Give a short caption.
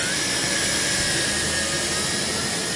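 Tarantula X6 drone's propellers and motors whining in flight.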